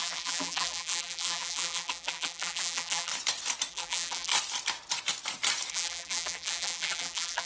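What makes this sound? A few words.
pepper grinder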